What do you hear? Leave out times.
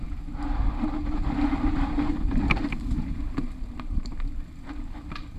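Downhill mountain bike running fast over a rough dirt trail, heard from a camera on the bike or rider.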